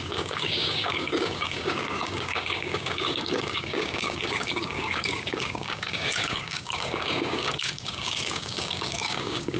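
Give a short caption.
Close-miked eating sounds: two people biting and chewing fried chicken fingers and toast, with dense, continuous crunching.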